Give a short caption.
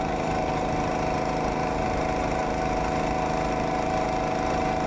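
Engine of a homemade motorized rail cart running at a steady speed as the cart rolls along the track, its pitch holding constant.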